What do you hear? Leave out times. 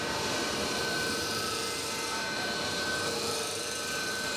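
PVC sheet extrusion line running: steady machinery noise with a constant high-pitched whine.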